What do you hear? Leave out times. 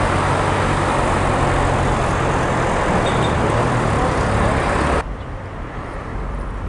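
Steady road-traffic noise with a low engine hum underneath.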